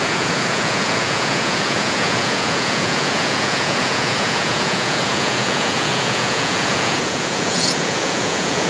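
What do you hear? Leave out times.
Steady rush of a fast-flowing, swollen river running over a stony bed.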